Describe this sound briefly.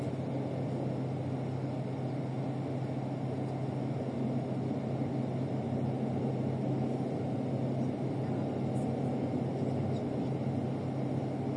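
Intercity coach's engine running steadily under road noise, heard from on board the bus.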